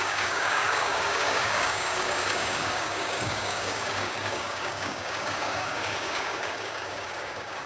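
Model Class 312 electric multiple unit running on a curved model railway track, its motor and wheels on the rails making a steady rushing noise that fades away near the end.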